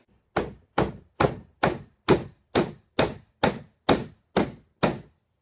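Eleven sharp, evenly spaced knocks, about two a second, starting about half a second in, each ringing briefly before the next.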